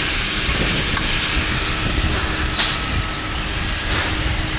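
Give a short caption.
Steady rumble and wind noise of a vehicle moving, with a faint steady engine hum under it.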